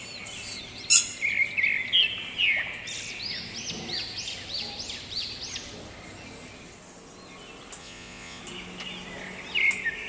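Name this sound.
bird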